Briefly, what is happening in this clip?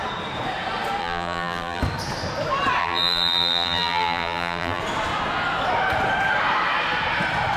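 Indoor volleyball game.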